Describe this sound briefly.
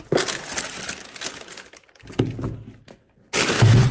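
Handling noise of Air Jordan 4 sneakers and their cardboard shoebox.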